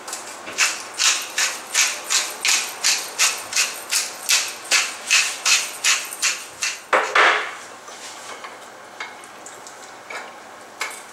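Pepper mill grinding black pepper in quick even twists, about three a second for some six seconds, followed by one louder knock and a few faint handling clicks.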